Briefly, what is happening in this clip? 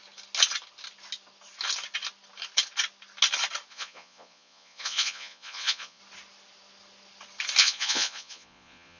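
Paper bag of plain flour crinkling and rustling as it is handled, opened and tipped to pour flour into a plastic bowl on kitchen scales: many short, irregular rustles and taps.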